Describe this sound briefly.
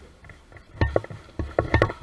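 Small electric RC jet boat running on the water, its motor and jet pump giving a steady high whine while it spins and drifts, broken by many short loud thumps and bursts of noise.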